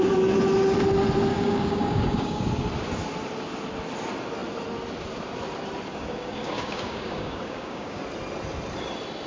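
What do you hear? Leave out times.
Electric train pulling out and accelerating: the rumble of its wheels, with a motor whine that rises steadily in pitch.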